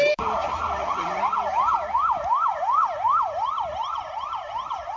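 Emergency-vehicle siren yelping, its pitch swinging rapidly up and down about three times a second; it starts abruptly a moment in.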